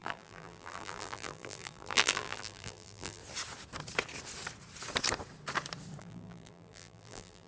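Irregular clicks and knocks of handling in a small room, loudest about a third and two thirds of the way through, thinning out near the end.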